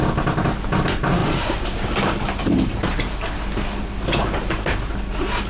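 Inside a train car standing at a station platform: a steady low hum with scattered light clicks and knocks.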